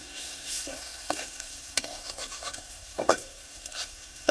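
Cauliflower-leaf fritters sizzling in hot oil in a wok, while a metal spatula scrapes and strikes the pan as they are turned. The strikes give several sharp, ringing clinks; the loudest comes a little past the middle.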